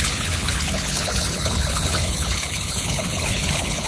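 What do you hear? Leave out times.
Water trickling steadily from a small garden fountain, pouring from a spout into its clay pot basin.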